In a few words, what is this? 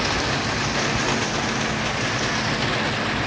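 rain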